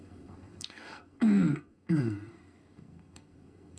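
A man clearing his throat twice in quick succession a little past the middle, harsh and loud, the first burst the louder. A few faint clicks follow near the end.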